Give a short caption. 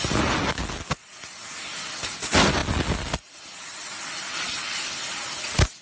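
Fiber laser cutting 10 mm stainless steel with compressed air as the assist gas: a loud hiss of the air jet from the cutting nozzle, with a few sharp pops.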